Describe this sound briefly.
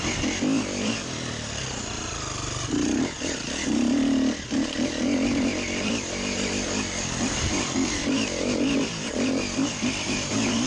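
Dirt bike engine heard from on board, revving up and down constantly as the throttle is worked along a rough sandy trail.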